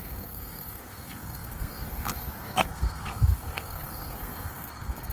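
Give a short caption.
Crickets chirping in a faint, steady, regular pulse.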